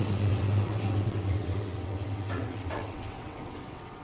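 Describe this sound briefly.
Otis Gen2 passenger lift travelling.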